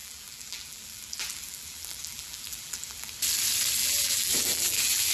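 Bacon and onions frying in fat in a pan: a low sizzle with sharp spattering pops. About three seconds in it jumps to a louder, steady sizzle of peppers, broccoli and onion frying.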